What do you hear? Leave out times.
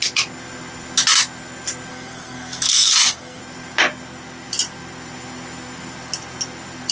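Metal scraper tapping and scraping against the steel freezing pan of a rolled ice cream machine: scattered short clicks.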